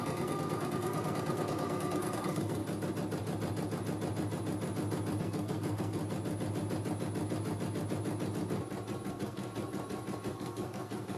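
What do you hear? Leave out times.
CNY E900 computerized embroidery machine stitching a design, its needle hammering in a rapid, steady run of strokes.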